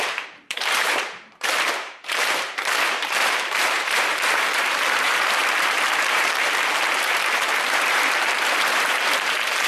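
Theatre audience applauding: first a few short, sharp bursts a little under a second apart, then swelling about three seconds in into steady continuous applause.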